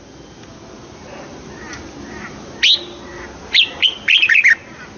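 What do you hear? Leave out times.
Red-whiskered bulbul singing.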